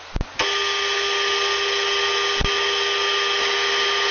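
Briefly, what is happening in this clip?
Small metal lathe running with its chuck spinning: a steady whine with hiss.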